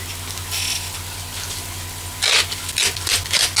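Hands handling a small plastic aquarium filter: a quiet stretch, then from about two and a half seconds in, a run of rustles and sharp plastic clicks.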